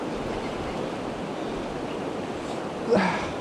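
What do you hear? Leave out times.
Steady rush of a shallow river running over rocky riffles.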